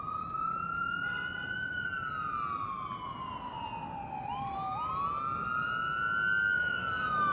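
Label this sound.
siren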